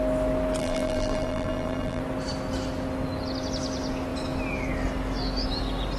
Sound effects > Other
Clocher Tour de L'Horloge MS RAW - 2025 04 02 Rivesaltes 08h02
Subject : Recording a bell of the "Tour De L'horlogue" in rivesaltes Date YMD : 2025 04 02 Location : Rivesaltes 66600 Pyrénées-Orientales, Occitanie, France. Hardware : Zoom H2N MS RAW mode. Weather : Grey Sky, Little to no wind. Processing : Trimmed and Normalized in Audacity.
Morning, Pyrenees-Orientales, 2025, Occitanie, Southern-France, H2n, 66600, France, Rivesaltes, South, MS, Zoom